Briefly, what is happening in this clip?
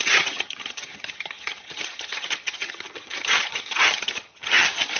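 Plastic wrapper of a chocolate-coated ice cream stick crinkling and rustling as it is torn open and peeled off by hand, a dense, irregular run of crackles.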